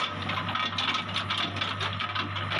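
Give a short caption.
JCB 3DX backhoe loader's diesel engine running steadily while its bucket scrapes and scoops soil in a pit, with frequent sharp clatter and cracking from stones and clods knocking against the steel bucket.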